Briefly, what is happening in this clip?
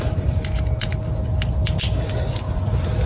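Small metal clicks and clinks of an ATV's oil drain plug being handled and threaded back by hand into the aluminium engine case, over a low steady hum.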